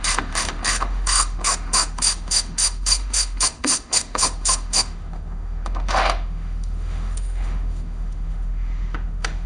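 Small hand ratchet clicking as it backs out a Torx 27 fairing bolt, a steady run of about three to four clicks a second that stops about four and a half seconds in. A short scrape follows about a second later.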